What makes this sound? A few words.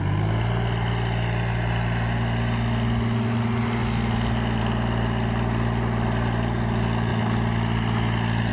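excavator engine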